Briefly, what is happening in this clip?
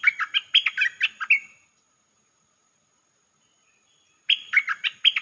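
Caged decoy bulbul singing two short phrases of quick, jumping whistled notes.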